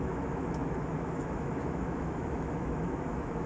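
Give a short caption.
Steady cabin noise of a passenger airliner in flight: an even rush of air and engine drone, heaviest in the low range, with a faint steady hum.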